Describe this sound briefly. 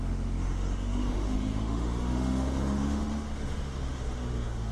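BMW R 1250 GS HP boxer-twin motorcycle engine running at a steady cruise under wind and road noise, heard from the riding bike. Late on, the engine pitch swings up and down several times as the bike works through a bend.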